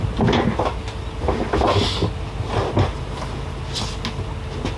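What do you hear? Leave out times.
Handling noise on a desk while a snack is eaten.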